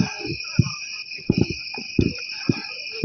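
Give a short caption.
A wooden paddle knocking against a metal pot as stiff ugali is stirred and pressed, in irregular clusters of short thuds, over a steady chorus of crickets.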